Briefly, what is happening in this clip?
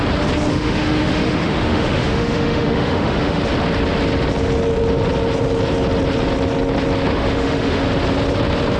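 Sport bike cruising at highway speed: a heavy, steady wind rush on the microphone over the engine's hum, whose pitch drifts slowly up and down with the throttle.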